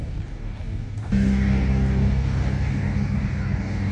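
Low outdoor rumble, then a little over a second in an abrupt switch to the steady drone of a motor vehicle engine running.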